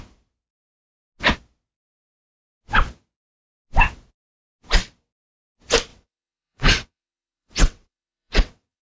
Sound effects > Objects / House appliances
custom leo light swipe sound final 07252025
sword swipe inspired by tmnt 2012. prop used from wooden backscratcher and or silverware fork.